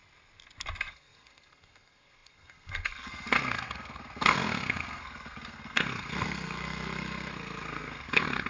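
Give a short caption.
Honda CRF450 dirt bike's four-stroke single-cylinder engine, heard from a camera mounted on the bike.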